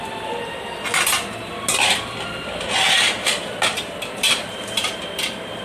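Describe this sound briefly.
Kitchen utensils clinking and knocking against an earthenware cooking pot as pieces of fish are put into a simmering curry.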